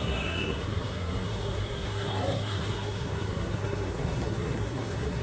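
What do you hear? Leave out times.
5 HP twin-piston air compressor and its single-phase electric motor running steadily on a test run.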